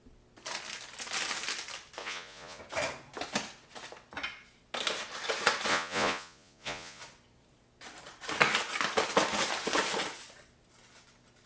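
Foil coffee bag crinkling as it is handled and opened over a pour-over filter, in three bouts of crackling with short pauses between.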